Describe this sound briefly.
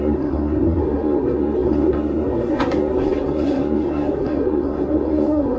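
Steady hum of a machine running in the room, several constant tones held without change.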